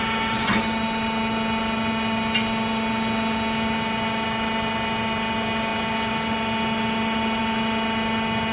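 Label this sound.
excavator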